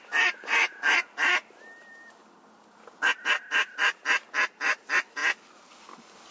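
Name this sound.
duck call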